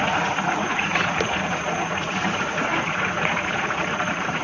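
Thick bean-seed and dried-fish curry bubbling in a steel pot: a steady stream of small plops and crackles as it simmers.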